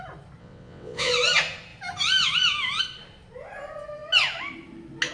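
Pet rose-ringed parakeet calling and warbling. A call comes about half a second in, then a run of wavy warbling notes and a falling whistle. Near the end comes a quick string of about seven sharp squawks.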